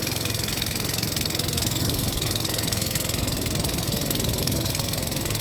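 Long-tail boat engine running steadily under way.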